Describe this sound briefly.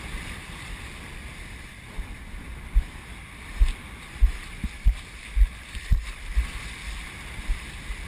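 Wind buffeting the microphone of an action camera in irregular low thumps, some of them sharp, over the steady hiss and wash of shallow surf.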